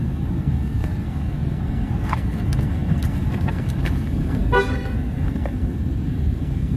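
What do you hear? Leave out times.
Clicks and plastic rattles from handling the USB/auxiliary audio receptacle module and its wiring connector in the center console, over a steady low rumble.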